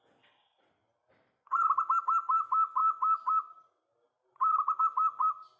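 Zebra dove (perkutut) singing: a quick run of about nine short staccato coos, then after a brief pause a second run of about five, each note a clear tone that dips down at its end.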